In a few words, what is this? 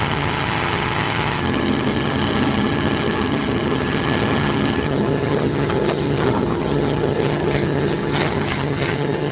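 engine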